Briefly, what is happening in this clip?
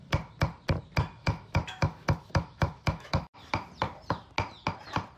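Meat cleaver chopping pork on a wooden chopping block.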